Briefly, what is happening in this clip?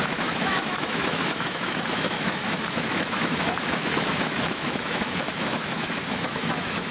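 Audience applauding steadily: dense, even clapping from a large indoor crowd.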